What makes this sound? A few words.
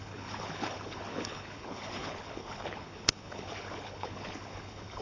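floodwater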